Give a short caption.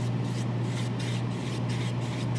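Paintbrush bristles brushing paint onto paper in a series of short, faint scratchy strokes, over a steady low hum.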